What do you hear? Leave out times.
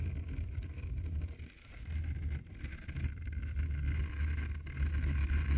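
Dog sled gliding through deep powder snow.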